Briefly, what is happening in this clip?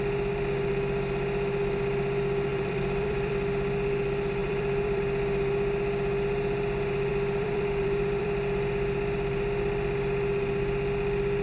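New Holland tractor's diesel engine running at a steady speed, a constant hum with a steady whine above it and no change in revs.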